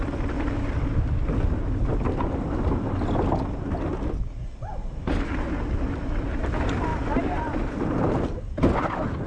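Wind rushing over the microphone and tyres rumbling over a dirt trail as a mountain bike descends at speed, with the bike rattling and knocking over bumps. A sharp jolt comes about eight and a half seconds in as the bike rolls onto a wooden ramp.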